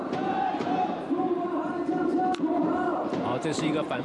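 Ballpark crowd chanting and cheering, with a single sharp crack of bat on ball about two and a half seconds in as the batter lifts a fly ball.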